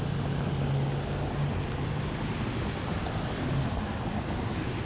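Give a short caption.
Wind rushing over an action camera's microphone on a moving bicycle in the rain, with car traffic passing on wet pavement and scattered small clicks.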